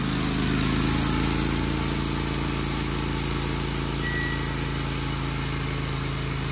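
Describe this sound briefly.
Wood-Mizer portable band sawmill.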